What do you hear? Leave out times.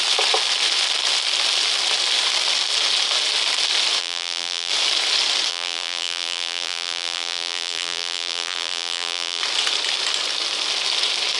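Sawara (Japanese Spanish mackerel) fillets frying in oil in a frying pan.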